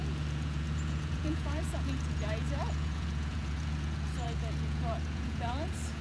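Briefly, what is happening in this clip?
Tractor engine running steadily with a low, even hum as it tows a beach-cleaning machine over the sand. Faint short chirps sound over it now and then.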